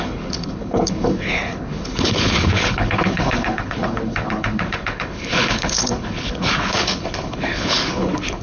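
Quick runs of light clicks and taps, several a second, over soft rustling, with a sharper single tap about seven seconds in.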